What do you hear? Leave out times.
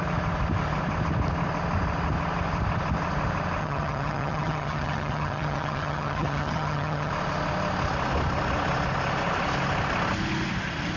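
Stewart & Stevenson M1078 military truck's diesel engine running steadily as the truck drives across a field, heard at a distance, with a few sharp knocks along the way.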